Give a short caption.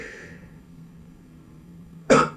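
A man breathing audibly: a small click.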